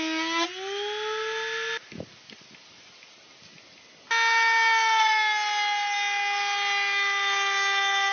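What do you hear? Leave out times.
Dremel rotary tool in a plunge router base, running at high speed with a high-pitched whine that sags and recovers in pitch as it routes a groove in a wooden board.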